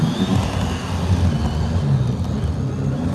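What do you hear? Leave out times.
Märklin Z scale model ICE train running on the track.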